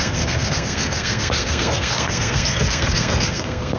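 Whiteboard being wiped with an eraser: quick, even back-and-forth rubbing strokes, about five or six a second, that stop shortly before the end, with a couple of faint knocks.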